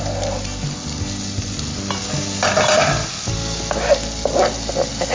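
Finely chopped onion sizzling in rendered bacon fat in a frying pan as it is stirred, with a few brief knocks and a louder scrape of the utensil about halfway through.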